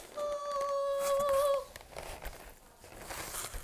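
A person humming one steady, high note for about a second and a half, with faint rustling as a box is handled.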